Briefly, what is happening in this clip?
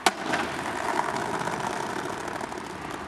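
Skateboard wheels rolling over paving tiles, with a few sharp clicks as the board is pushed and popped.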